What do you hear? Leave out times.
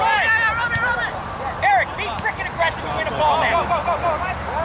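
Several voices shouting short calls across a soccer field during play, overlapping one another.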